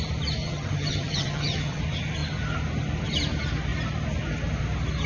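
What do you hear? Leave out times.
Swollen, fast-flowing river rushing as a steady dense noise.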